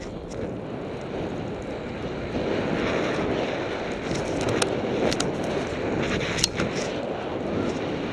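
Snowboard sliding and carving down a snow-covered run, a steady hiss of board on snow mixed with wind on the microphone, growing louder about a third of the way in. A few sharp clicks, the loudest past the middle.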